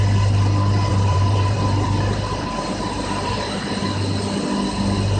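Steady machinery drone of a thermal power station's turbine-generator units running: a deep hum with fainter steady whines above it over a constant rush of noise.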